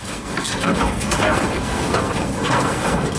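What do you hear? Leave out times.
Irregular knocks, thumps and rustling as a heavy garden hose is carried into a shed and set down, with handling noise on the phone's microphone.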